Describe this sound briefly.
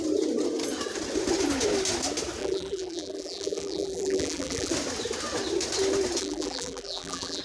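Domestic pigeons cooing in a loft, with low rolling coos running on almost without a break as two of them squabble.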